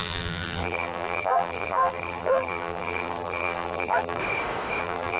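Night ambience: a cricket chirping in a steady rhythm, about two chirps a second, with five short, loud animal calls that fall in pitch, three of them close together early on. A brief rush of noise lasting about a second comes just before the chirping starts.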